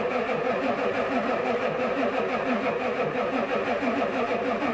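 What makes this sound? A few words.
starter motor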